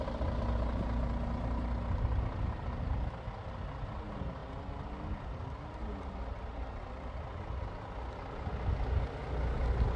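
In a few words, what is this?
truck engine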